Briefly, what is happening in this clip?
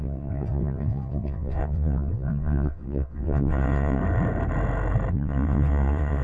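Muffled underwater sound picked up by a submerged camera: a dense low rumble of moving water with scattered clicks and crackles.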